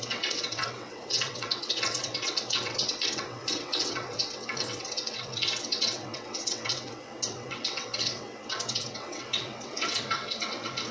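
Hot cooking oil crackling and spitting in a pan, a faint, dense, irregular crackle, with a low hum pulsing about one and a half times a second underneath.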